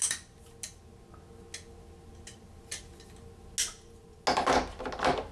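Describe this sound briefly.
Small metal hand tools being handled and set into a hard plastic case insert.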